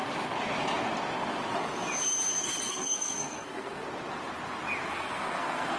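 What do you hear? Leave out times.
Tosaden street trams rolling through a road junction, wheels rumbling on the rails.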